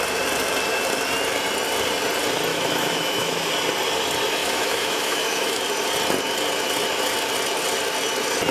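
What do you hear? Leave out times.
Electric hand mixer running steadily, its twin wire beaters whipping egg whites and sugar into meringue in a stainless steel bowl.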